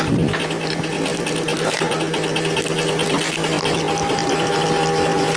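A steady low machine hum, with a few light knocks and stirring noises from a wooden spatula moving chicken around in a pot of water.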